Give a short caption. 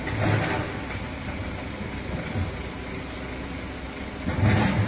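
Construction site noise: heavy machinery running steadily.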